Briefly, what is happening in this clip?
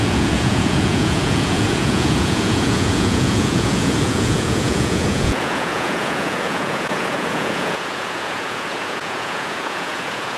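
A swollen, muddy river in spate after heavy rain, rushing over rocks in rapids: a loud, steady roar of whitewater.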